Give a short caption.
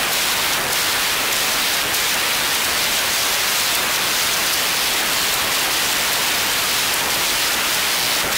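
Loud, unchanging static hiss, like white noise, with no pitch or rhythm in it.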